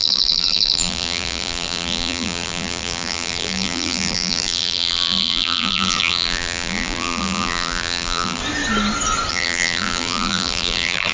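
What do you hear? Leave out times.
Outdoor ambience of birds calling and chirping.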